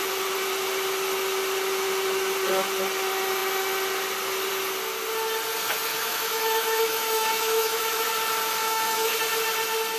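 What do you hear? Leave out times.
Random orbital sander with a dust-extraction hose running steadily on a zelkova wood slab with coarse sandpaper: a constant motor hum over a hiss.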